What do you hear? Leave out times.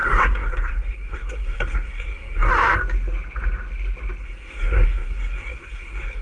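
Water rushing and slapping along the hull of an RS600 sailing dinghy moving at speed, with wind buffeting the camera microphone as a low rumble. Several louder splashes as the hull hits waves.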